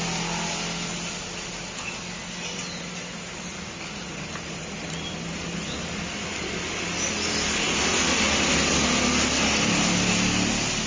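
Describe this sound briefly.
A motor vehicle passing by with its engine running.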